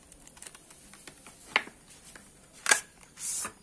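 Cardboard eyeshadow-palette box being handled and opened: scattered light ticks, two sharp clicks a little over a second apart, then a brief papery scrape near the end.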